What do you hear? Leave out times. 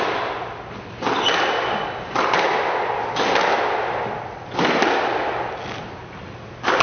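Squash rallies.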